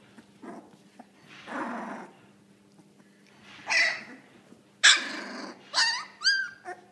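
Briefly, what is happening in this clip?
Young pit bull puppies vocalising in many short, irregular bursts as a hand roughhouses with them.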